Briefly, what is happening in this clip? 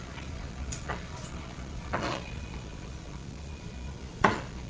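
Metal spoon scraping and clicking against a wooden cutting board while scooping fried rice: a few sharp clicks.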